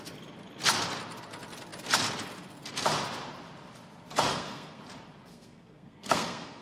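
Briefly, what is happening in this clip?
Charles Babbage's difference engine being hand-cranked.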